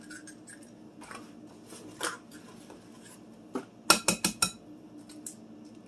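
Eggs being cracked into a glass mixing bowl: a few scattered sharp taps, then a quick run of knocks about four seconds in, and more taps near the end.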